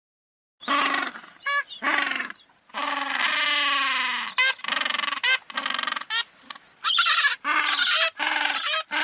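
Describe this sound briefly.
Penguins calling: a run of loud, pitched calls that glide up and down.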